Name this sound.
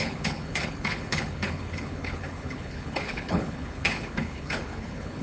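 clicking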